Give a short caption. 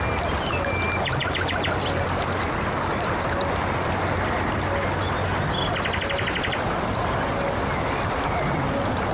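Forest ambience.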